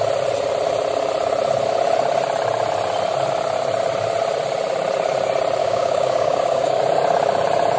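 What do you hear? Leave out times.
Sendaren, the humming bow on a 4-metre gapangan kite, droning steadily in the wind aloft: one continuous buzzing tone that swells and eases a little in loudness.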